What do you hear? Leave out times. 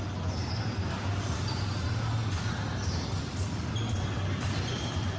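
Indoor volleyball play on a hard gym court: sneakers squeaking in short high chirps, and the knocks of the ball being hit and bouncing, over a steady low hum.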